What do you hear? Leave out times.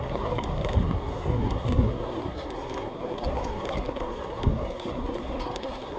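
Bicycle rolling along a tarmac path, a steady hum of tyres and drivetrain.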